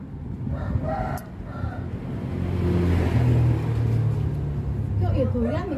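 A motor vehicle passing: a low engine rumble builds to its loudest about midway and eases off near the end. Faint voices come in briefly about half a second in.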